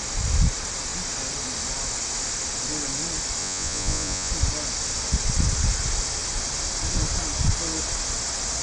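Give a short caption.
Steady high hiss in the background, with a few soft low thumps from hand work under the hood at the carburettor and faint muttering now and then.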